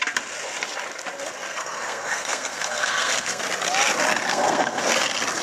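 Voices of people talking and calling out in the background over a steady rough noise, with a few sharp clicks just after the start.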